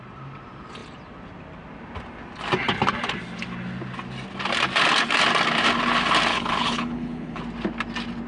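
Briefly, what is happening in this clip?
Food packaging being handled.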